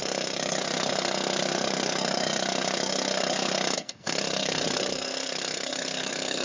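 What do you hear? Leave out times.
Sunex SX243 long pneumatic air hammer running continuously, pounding on the top of an 8 ft grounding rod to drive it into the ground: a steady, ringing hammering.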